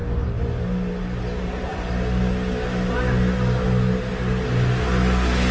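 A motor vehicle's engine running with a low, steady note, growing louder as it draws near.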